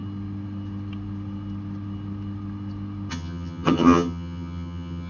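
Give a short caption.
Steady low electrical hum with a few sharp clicks and taps of tools and small parts on the workbench.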